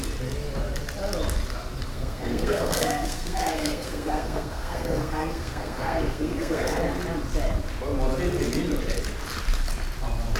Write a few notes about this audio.
gardens sonority, wooden floor, steps, murmur